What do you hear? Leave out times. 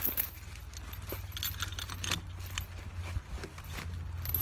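A steel log chain clinks and rattles as it is wrapped around a log.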